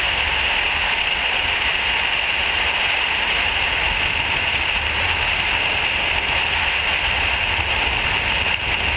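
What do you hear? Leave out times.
Freefall wind rushing over a helmet-mounted camera's microphone during a skydive, loud and steady.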